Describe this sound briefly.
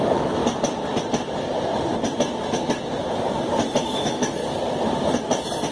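Express passenger train passing close by, its wheels running loudly on the rails.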